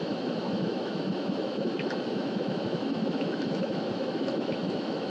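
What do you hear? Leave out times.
Steady, rough background noise with most of its weight low in pitch, like a recording's room or equipment hiss, and no distinct events.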